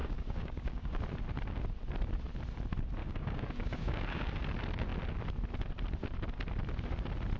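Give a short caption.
Twin outboard motors running the boat at speed, a steady engine drone over the rush of wake water.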